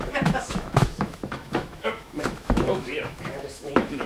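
Scattered voices and a few thumps as one performer clambers onto another's back on stage, a knock about a second in and a heavier thump near the end.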